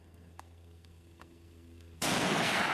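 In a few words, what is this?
rifle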